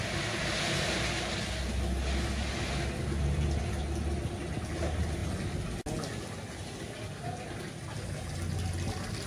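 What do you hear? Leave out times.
Water running into a large steel basin of rice.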